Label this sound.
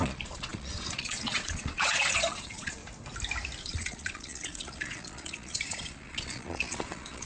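water, cat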